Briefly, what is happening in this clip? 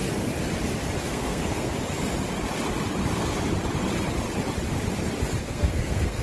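Sea surf washing over and around shore rocks, a steady rush of waves with wind buffeting the microphone.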